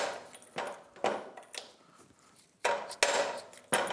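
A mallet strikes a socket about seven times in two runs, with a pause near the middle, each blow ringing briefly. The blows are driving a roller bearing out of a Suzuki GSX-R 1000's aluminium rear cushion lever held in a vise.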